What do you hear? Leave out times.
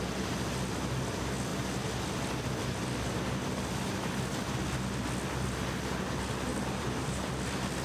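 Lockheed C-130 Hercules's four turboprop engines running steadily as the aircraft taxis, a loud propeller drone.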